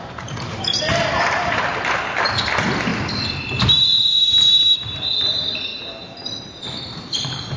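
Basketball game sounds in a gym: players' voices and a ball bouncing on the hardwood floor. About halfway through, a steady, high, shrill tone sounds for about a second.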